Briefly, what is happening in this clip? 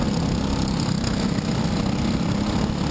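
Briggs & Stratton LO206 four-stroke single-cylinder kart engine running at race pace. Its pitch climbs as it accelerates and drops again as it slows for corners.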